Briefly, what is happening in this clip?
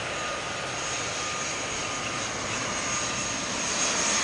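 ATR 72 twin-turboprop airliner passing close on landing approach.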